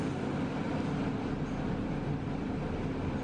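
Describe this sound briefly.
Inside a Mercedes-Benz Citaro G articulated bus under way.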